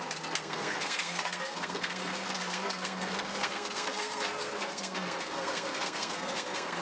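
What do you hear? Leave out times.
Rally car engine running hard under load, heard from inside the cabin, with gravel and stones rattling and pinging against the underbody as it drives a dirt stage. The engine note holds fairly steady and dips briefly a few times.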